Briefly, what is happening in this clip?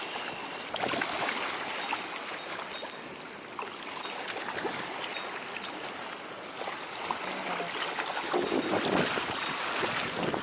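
River water running and splashing as a hooked shad is fought at the surface and drawn into the shallows.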